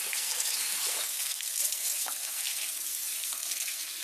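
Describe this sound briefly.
Rice sizzling as it fries in a hot pot on the stove.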